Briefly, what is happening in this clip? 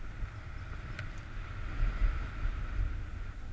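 Snowboard sliding through powder snow.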